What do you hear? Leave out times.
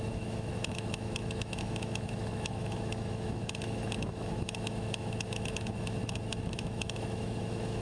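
MasterCraft ski boat's inboard engine running steadily at towing speed, with water and wind noise from the boat moving fast through the wake.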